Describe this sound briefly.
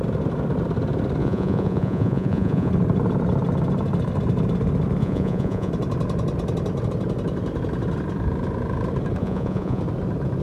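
A procession of classic two-stroke Lambretta and Vespa scooters riding past one after another at low speed, their small engines running together.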